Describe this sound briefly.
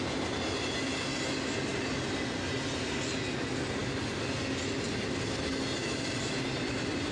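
Loaded double-stack container well cars of a freight train rolling steadily past at close range: an even, unbroken rumble and rush of steel wheels on rail.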